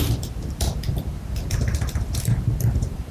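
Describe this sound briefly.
Computer keyboard typing.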